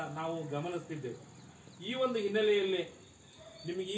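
A man speaking in Kannada close to the microphone, in two phrases with a pause between, over a steady high-pitched insect drone like crickets.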